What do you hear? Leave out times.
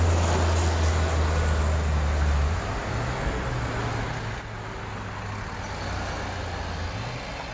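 Heavy diesel vehicles on a steep road.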